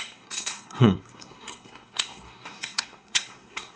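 Close-miked eating: biting and chewing a fried chicken drumstick, with irregular crunches and wet mouth clicks, and a brief low vocal sound about a second in.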